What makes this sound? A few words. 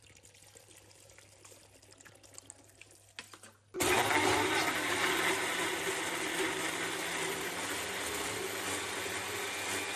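blender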